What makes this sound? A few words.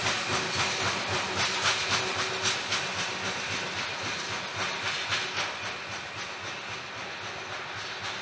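freight train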